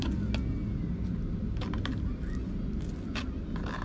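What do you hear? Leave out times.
Kitchen knife slicing mangrove jack fillets on a plastic cutting board, with several short knocks and clicks of the blade against the board, over a steady low rumble.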